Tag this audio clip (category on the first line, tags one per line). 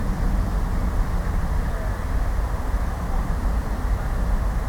Soundscapes > Nature
phenological-recording
alice-holt-forest
soundscape
raspberry-pi
nature